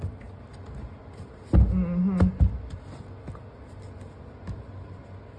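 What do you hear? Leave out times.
A deck of reading cards handled and shuffled in the hands, giving a few soft taps and clicks.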